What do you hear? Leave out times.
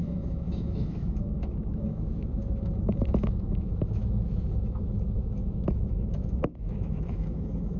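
Route bus's engine and drive running, heard from inside the cabin as the bus pulls away and gathers speed.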